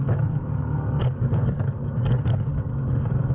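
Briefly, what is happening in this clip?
Offshore race boat's engines running hard at high speed, heard from inside the enclosed cockpit as a loud, steady drone.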